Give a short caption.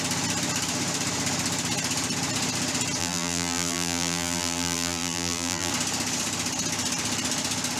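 Engine-driven drum concrete mixer running steadily, turning a batch of concrete for the pile pour.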